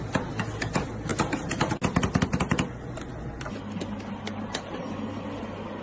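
Metal spatulas chopping and tapping on a stainless-steel rolled-ice-cream cold plate, working cream and cookie pieces into a frozen sheet: rapid metallic clicks, fastest from about one to three seconds in, then sparser taps.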